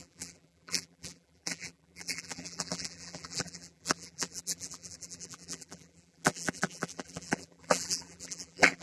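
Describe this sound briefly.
A kitten's paws and claws patting and scratching on notebook paper: irregular light taps and scrapes.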